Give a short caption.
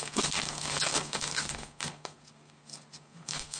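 Trading-card booster pack wrapper crinkling as it is handled, in three bursts.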